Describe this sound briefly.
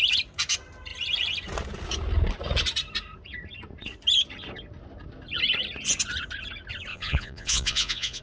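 Budgerigars chattering and warbling: a dense stream of quick chirps and squawks, broken by a few short pauses.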